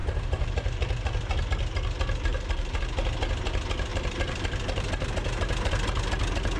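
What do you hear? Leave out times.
UTB 445 tractor's diesel engine idling steadily, a fast even low throb.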